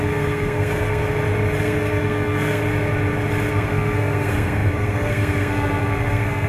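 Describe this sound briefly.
New Holland FR 9080 self-propelled forage harvester running steadily under load while chopping sorghum: a loud, even engine and machinery drone that holds one pitch, with a deep rumble underneath.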